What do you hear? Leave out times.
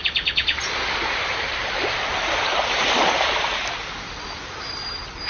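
Waves washing in and out in repeated swells, with songbirds chirping over them.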